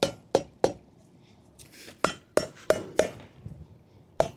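Rubber mallet striking the top edge of a steel landscape edging strip to hammer it into the ground, each blow giving a sharp clink with a short metallic ring from the steel. There are two quick runs of four blows, about three a second, and a single blow near the end.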